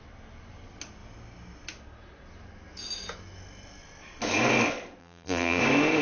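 Electric mixer grinder pulsed on and off, grinding soaked moong dal into a thick paste with no water added. A short blip comes about two and a half seconds in, then two runs of about a second each near the end. Each run rises in pitch and drops away as it is switched off, with a few light clicks of the jar being handled before them.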